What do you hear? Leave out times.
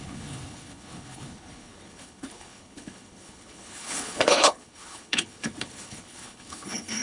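Metal handling sounds as a steel shaft is loosened and lifted out of a lathe chuck: scattered scrapes, knocks and clicks.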